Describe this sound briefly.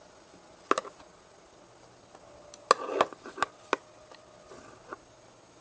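Close-up kitchen prep sounds. First scattered taps and clicks as eggs are handled in a plastic container.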